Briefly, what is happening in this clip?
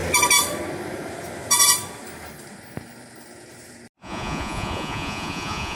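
Heavy truck engines running and labouring on a steep winding road.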